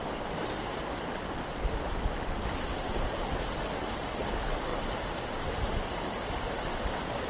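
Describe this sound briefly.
River water rushing steadily, with gusty wind buffeting the microphone.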